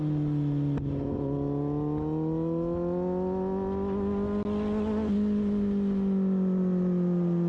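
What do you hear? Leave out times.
Kawasaki Z800's inline-four engine and exhaust under way, heard from the rider's seat.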